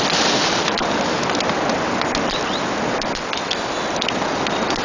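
Small wood campfire crackling: sharp pops at irregular intervals over a faint steady hiss.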